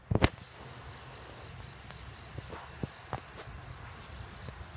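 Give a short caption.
Night chorus of crickets, a steady high trill that carries on throughout.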